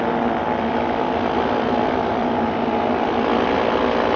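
Paramotor's two-stroke engine and propeller running steadily in flight, with its carburettor tuned to run as the owner wants.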